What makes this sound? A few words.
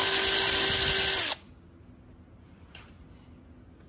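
cordless ratchet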